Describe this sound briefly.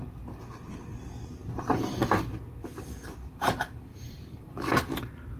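Hands handling and fitting together 3D-printed plastic case parts: a few scattered clicks, taps and rubbing sounds.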